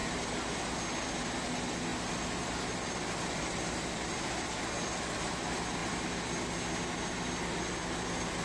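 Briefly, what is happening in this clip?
Ship's engine-room machinery, diesel engines and pumps, running steadily: a loud, even mechanical din with a few steady hums and a faint high whine throughout.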